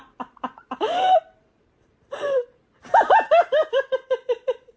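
Orange cat making rapid, rhythmic, laugh-like cries while being stroked: a quick run of short pulses, a longer rising meow just after half a second in, a short call, then another fast run of calls near the end.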